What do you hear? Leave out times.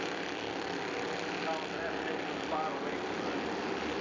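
A pack of Bandolero race cars running laps together, their small single-cylinder Briggs & Stratton engines making a steady, continuous drone. Faint voices are heard over it.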